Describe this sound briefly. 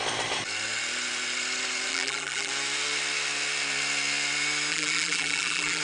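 Two 120cc two-stroke Stihl chainsaws (an 084 and an MS-880) run together at high revs on a dual-ended chainsaw mill, ripping a beech log. Part way through, the engine pitch falls away steeply as the saws slow.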